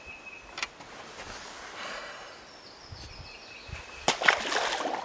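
Rustling and several sharp clicks about four seconds in, fitting a person in nylon rain gear crouching and shifting on a boat deck. A faint, thin, high chirp sounds twice, once near the start and once past the middle.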